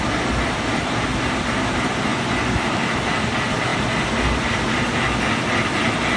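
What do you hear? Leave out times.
OPP film printing press running at a steady speed: its rollers and drive turn with a continuous mechanical rumble and an even hum.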